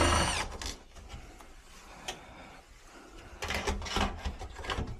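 A cordless drill-driver runs briefly and winds down, falling in pitch, as a screw is backed out of the air handler's metal panel. Scattered clicks and rattles of the tool and sheet metal being handled follow, growing busier near the end.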